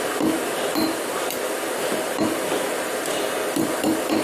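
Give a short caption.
Claw hammer striking an iron rod laid on a small metal block that serves as an anvil.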